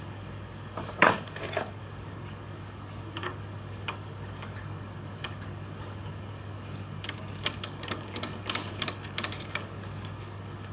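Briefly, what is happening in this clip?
Sharp metallic clicks and clanks as the tool post and slides of a small metal lathe are handled.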